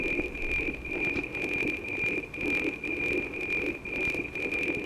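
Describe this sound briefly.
NOAA-18 weather satellite APT downlink as received by the Icom IC-9100 radio: a steady high whine with a regular ticking from the image sync pulses, over a band of radio noise.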